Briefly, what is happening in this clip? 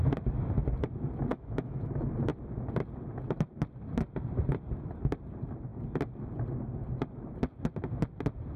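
Aerial firework shells bursting in rapid, continuous succession.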